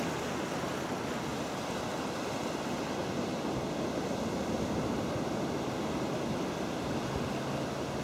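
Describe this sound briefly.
Rough sea surf: waves breaking in a steady, unbroken rush, with wind on the microphone.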